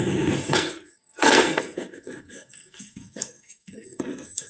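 Micron sandpaper wrapped on a wooden sanding stick being scored along the stick's edge and handled. A short, loud scratchy scrape comes about one and a half seconds in, then light ticks and paper-and-tape rustles.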